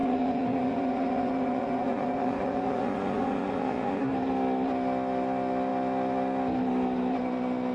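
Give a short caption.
Benelli TNT 600i's inline-four engine running at steady cruising revs on the move.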